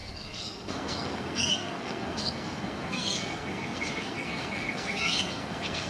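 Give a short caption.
Wild birds singing and calling: many short chirps and whistled notes, some in quick runs.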